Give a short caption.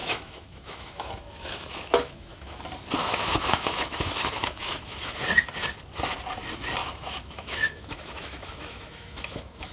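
Paper towel rubbing and crinkling over a plastic sunglass holder as the part is wiped down with alcohol before painting, in irregular scratchy strokes with scattered light clicks as the part is turned in the hands.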